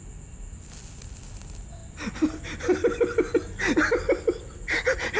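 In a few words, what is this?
laughter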